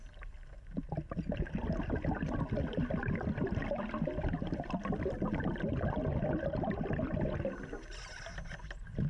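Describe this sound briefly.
Scuba divers breathing underwater through their regulators.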